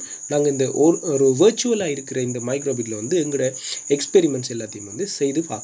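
A man speaking in Tamil, over a constant high-pitched whine that runs unbroken beneath the voice.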